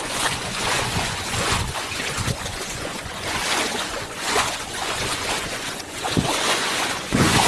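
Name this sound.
boat hull water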